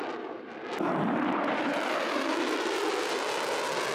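Fighter jet flying past, a steady rushing jet-engine noise that jumps louder about a second in.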